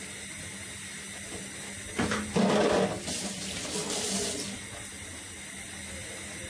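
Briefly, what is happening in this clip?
Steady background hiss.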